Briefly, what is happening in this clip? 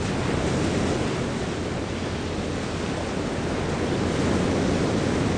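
Sea surf washing onto a beach, a steady rush of noise that rises and falls in slow swells.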